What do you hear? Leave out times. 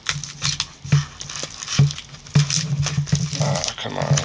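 Hands handling and tearing open a blue padded plastic mailer: plastic crinkling and rustling, with sharp crackles and clicks at irregular moments. A steady low hum runs underneath.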